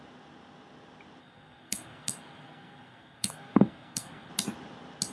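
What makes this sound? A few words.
computer mouse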